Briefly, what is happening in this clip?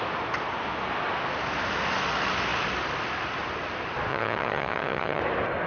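A twin-engine jet airliner on final approach passing close by.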